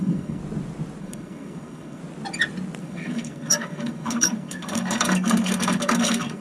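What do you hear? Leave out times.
Petromax Loki 2 sheet-steel tent stove being tipped and shaken to empty its ashes.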